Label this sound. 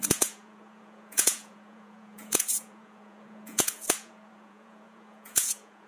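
clicks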